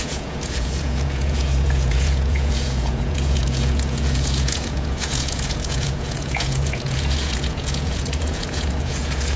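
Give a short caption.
Soft plastic being handled as an ASMR trigger: a dense run of small crinkles and crackles, over a faint steady low hum.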